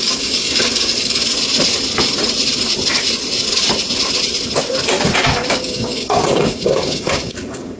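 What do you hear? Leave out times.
Soybean paste stirred into water in an earthenware pot with a wooden spoon, a soft steady hiss with scattered clinks of the spoon.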